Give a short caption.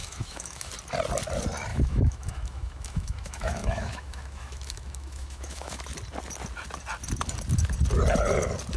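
Kangal dogs scuffling on grass: irregular paw scrabbling and thumps.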